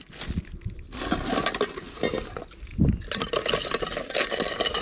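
Live blue crabs being put into a metal cooking pot: their shells and legs scrape and clink against the metal in two bouts of clatter, with a dull thump about three seconds in.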